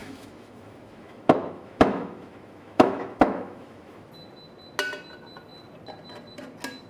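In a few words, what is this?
steam wand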